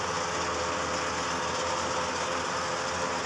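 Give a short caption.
Swaraj 963 4×4 tractor working under load, its PTO driving an 8-foot Landforce super seeder whose rotor churns the soil: a steady, even engine and machinery noise.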